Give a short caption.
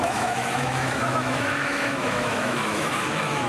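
Engines of a pack of banger racing cars running hard as they race round a bend, their pitch rising and falling as the cars rev.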